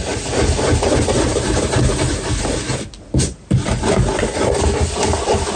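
Ink-blending brush rubbing over a layering stencil and cardstock in quick strokes around the design's details: a soft scratchy brushing that pauses briefly about three seconds in.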